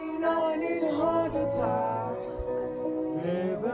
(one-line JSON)
{"title": ":jaramanah: :ameer no promises: - thirtyone", "date": "2008-10-31 10:31:00", "latitude": "33.49", "longitude": "36.33", "altitude": "676", "timezone": "Asia/Damascus"}